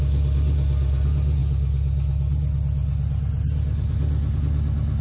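1997 Chevrolet C3500's 5.7-litre V8 idling steadily, heard at the tailpipe of its newly redone exhaust as an even, low-pitched pulsing rumble.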